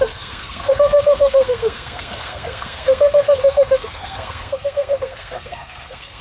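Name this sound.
chicken call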